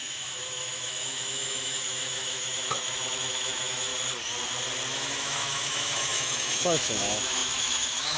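Syma X8 Pro GPS quadcopter's motors and propellers whining steadily in flight, its pitch shifting partway through, as it returns home on its go-home function and sets down on the grass near the end.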